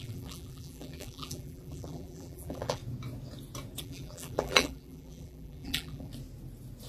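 Close-miked chewing and mouth sounds of someone eating fried egg and instant noodles: soft wet clicks and smacks, with a sharper click about four and a half seconds in, over a low steady hum.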